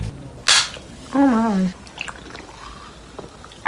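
An aluminium soda can of carbonated lemon-lime soda cracked open with one sharp pop of the pull tab, a little under a second in.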